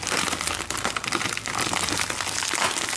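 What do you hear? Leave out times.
Thin clear plastic sheet crinkling as it is stretched over the rim of a bowl and fastened with a rubber band.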